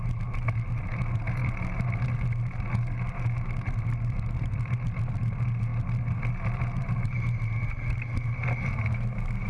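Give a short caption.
Steady rolling rumble and low hum of a Scott dual-suspension bike riding fast along a concrete footpath, picked up by a camera mounted on the back of the bike, with frequent small clicks and knocks from bumps and joints in the path.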